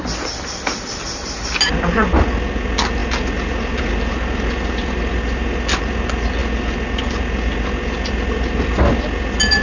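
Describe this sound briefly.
Metal chopsticks tapping and clinking against a ceramic noodle bowl: a handful of separate clicks.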